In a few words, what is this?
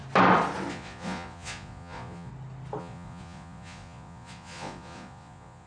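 wooden boards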